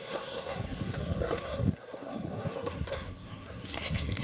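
Steel ladle stirring hot milk in an aluminium pot, with a ladleful of milk poured back into the pot near the end.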